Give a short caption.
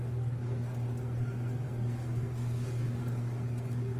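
A steady low electrical or machine hum from workshop equipment, unchanging, with a few faint ticks.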